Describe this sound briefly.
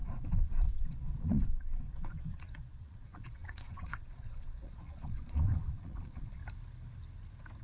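Knocks and scrapes on a plastic sit-on-top kayak hull as a person climbs aboard and settles in, picked up through a camera mounted on the bow, over a low rumble.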